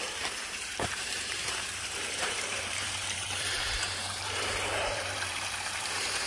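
A small creek's water running and trickling steadily, a little louder after a couple of seconds, with two footsteps about half a second in.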